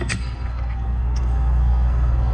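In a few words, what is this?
hammer and chisel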